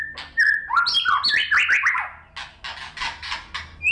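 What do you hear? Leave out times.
White-rumped shama (murai batu) singing loudly in short, varied phrases of whistles, trills and chirps with brief pauses between them.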